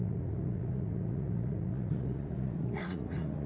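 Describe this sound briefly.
Steady low mechanical hum with two constant droning tones under a noisy haze.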